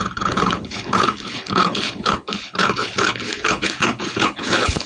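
Scissors cutting through brown pattern paper: a steady run of rasping snips, about two a second.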